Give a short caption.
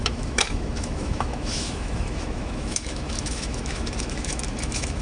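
Steady low hum of an idling engine, with a few light clicks and taps scattered through it.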